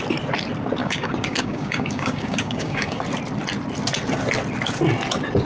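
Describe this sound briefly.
Close-miked eating sounds of parathas with potato curry: chewing, soft flatbread tearing, and scattered small clicks with the odd clink of a spoon on a bowl.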